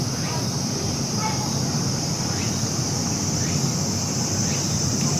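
A chorus of cicadas buzzing steadily as one continuous high drone, edging slightly higher in pitch, over a low background rumble.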